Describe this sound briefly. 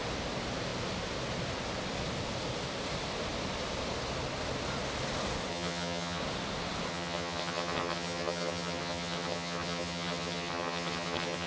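Steady rushing noise of wind and surf, with the distant drone of a four-ship formation of SNJ Texans' Pratt & Whitney R-1340 radial engines blended into it.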